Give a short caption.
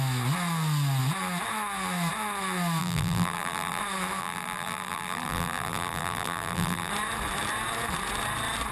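Onboard sound of a TM 125 cc two-stroke KZ2 shifter kart engine at racing speed.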